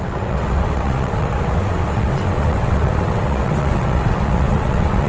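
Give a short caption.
Kanto Railway KiHa 310 series diesel railcar running, heard from the driver's cab: a steady low rumble of engine and wheels on the rails that grows gradually louder.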